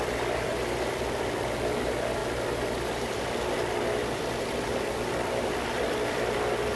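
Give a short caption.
Grob 109 motor glider's piston engine and propeller running steadily, heard from inside the cockpit.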